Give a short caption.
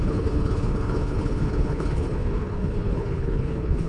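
Kawasaki Ninja RR motorcycle engine running at a steady pitch while cruising, over heavy road and wind noise.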